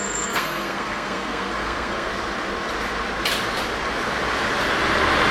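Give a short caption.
A vehicle passes by.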